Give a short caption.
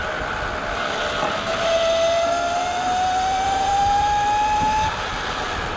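Electric go-kart driven by two Castle 2028 800KV brushless motors, running under power.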